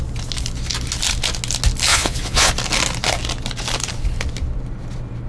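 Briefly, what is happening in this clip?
Wrapper of a baseball trading-card pack being torn open and crinkled.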